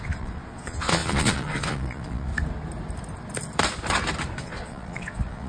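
Irregular clinking and clattering: a run of small sharp knocks at uneven intervals over a low steady background hum.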